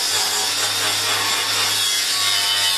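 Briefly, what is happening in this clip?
WORKPRO 20V cordless angle grinder running continuously with a flap disc pressed against steel, a steady grinding whine whose motor pitch dips and recovers as it is leaned into the metal.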